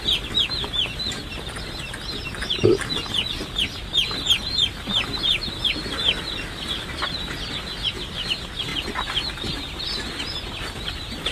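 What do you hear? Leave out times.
A pen of hundreds of day-old chicks peeping together in a dense, continuous chorus of short, high, falling cheeps. The chicks are feeling the cold and huddling.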